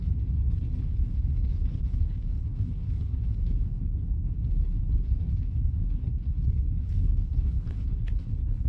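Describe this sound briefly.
Inside a moving car's cabin: a steady low rumble of engine and tyres on a rough, wet road, with scattered small clicks and knocks.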